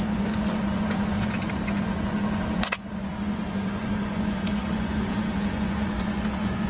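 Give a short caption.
A steady low mechanical hum, holding one pitch throughout, with scattered light clicks and ticks over it.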